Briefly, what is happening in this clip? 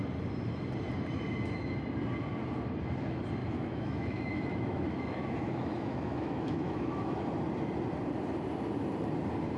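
R62 subway train running into the station past the platform, a loud steady rumble of steel wheels on the rails.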